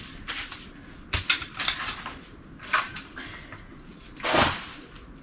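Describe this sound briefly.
Straw hand broom sweeping a muddy earth and dung floor: many short, dry swishes at an uneven pace, with a few louder scrapes and knocks as the sweepings are pushed into a dustpan.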